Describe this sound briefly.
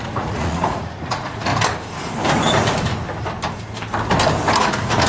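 Sectional garage door being raised, rumbling and rattling along its tracks with irregular knocks.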